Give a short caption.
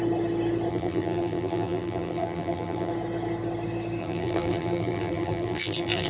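Caterpillar 259D3 compact track loader's diesel engine idling steadily, heard from inside the closed cab, with a steady whine over the engine hum.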